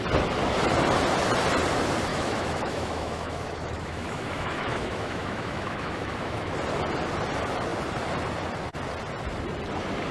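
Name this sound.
wind and surf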